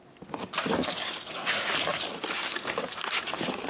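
Corrugated cardboard and styrofoam packing rustling and scraping as a cardboard sleeve holding steel lathe-chuck jaws is handled. Many light clicks run through the rustle. It starts about half a second in.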